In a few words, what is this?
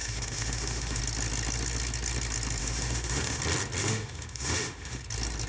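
car engine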